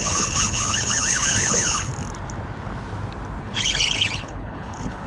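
Spinning reel whirring under load while a hooked sheepshead is fought on light line: one stretch of about two seconds, then a shorter one a little past the middle, over steady wind and water noise.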